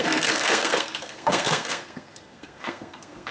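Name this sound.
cardboard packet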